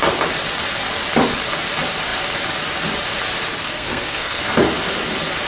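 Aderezo of onion, tomato, carrot and corn frying in oil in a non-stick pan, sizzling steadily, with a few sharp clicks.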